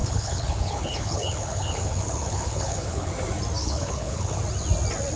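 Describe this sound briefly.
Outdoor ambience: a steady low rumble with a thin, high-pitched hum running above it, and scattered short chirps from small birds.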